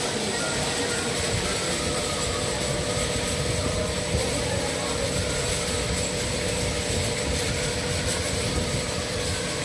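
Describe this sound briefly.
Rotary ampoule washing machine running: a steady mechanical drone with a constant high tone over it, the carousel turning without a break.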